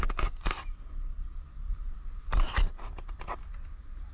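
Sharp clicks and knocks as a giant freshwater prawn is landed and handled in a metal boat, with a cluster of louder knocks about two and a half seconds in.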